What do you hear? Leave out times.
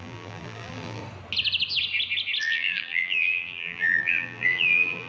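A small songbird singing.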